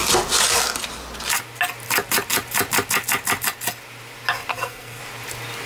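Kitchen knife chopping a green onion on a wooden cutting board: a quick, even run of about fifteen chops at roughly six a second, followed by one more knock.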